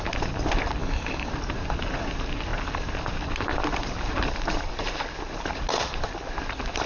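Tandem mountain bike riding over rough dirt singletrack: a steady low rumble of tyres on the trail with scattered rattling clicks, and one sharp knock about five and a half seconds in.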